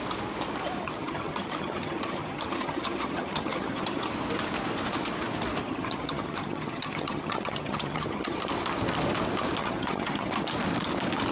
The horse-drawn carriages Fiaker crossing the place. You hear the noise of cars, bikes and Fiaker on cobbled pavement.